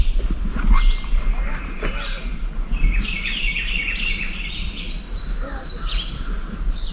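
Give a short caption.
Woodland ambience.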